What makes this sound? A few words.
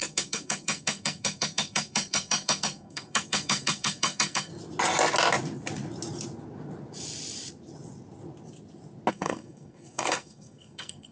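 hand tool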